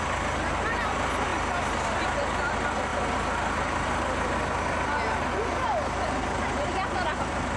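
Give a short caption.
A large vehicle's engine idling close by, a steady low hum, under the indistinct chatter of a walking crowd.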